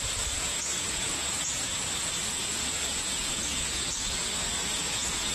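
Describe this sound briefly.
Steady high-pitched drone of insects in summer woodland.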